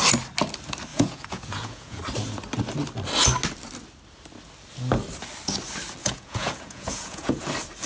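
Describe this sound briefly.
Cardboard packaging being handled: a shipping box opened and its inner box and molded-pulp inserts pulled out. Scattered sharp knocks and scrapes.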